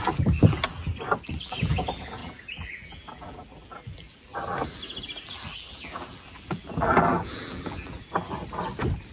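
Footsteps on a country path at a walking pace, with small birds chirping.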